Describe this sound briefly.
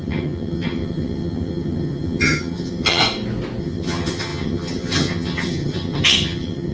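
Scattered clinks and taps of cutlery against a plate during a meal.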